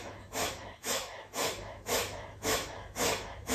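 Breath of fire: short, sharp breaths driven by a pumping action from the stomach, sniffed through the nose, evenly spaced at about two a second.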